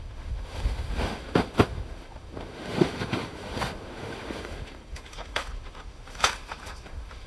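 Canvas tent fabric rustling as it is lifted and shifted, with sharp knocks and clanks from handling the metal tent poles scattered through.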